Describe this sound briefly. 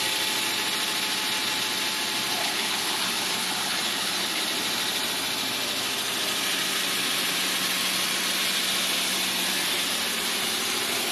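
Wall saw running steadily as it cuts through a wall: a loud, even machine noise with no breaks or changes.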